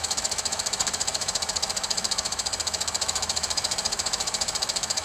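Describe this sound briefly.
Super 8 film projector running, its mechanism giving a fast, even rattle.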